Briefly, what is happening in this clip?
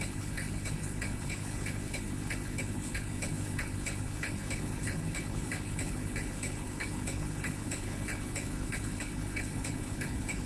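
Soviet Slava mechanical wristwatch ticking, a rapid, even run of light ticks over a faint steady hum.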